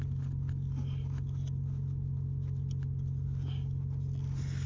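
Steady low drone of a ship's machinery, one even hum with several overtones that does not change. Light scrapes and taps of a hand working a metal antenna mounting bracket sound over it.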